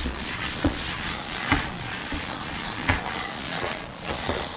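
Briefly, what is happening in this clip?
A cloth is wiped over a chalkboard with steady rubbing strokes, cleaning it, and a few light knocks come in along the way.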